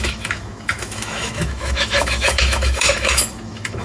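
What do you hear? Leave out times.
Pizza cutter scraping and rubbing across a plate while a baked pizza is sliced.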